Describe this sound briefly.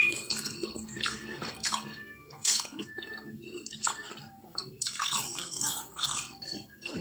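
A block of ice being bitten and crunched with the teeth: sharp cracks and crunches at irregular intervals. A steady low hum runs underneath.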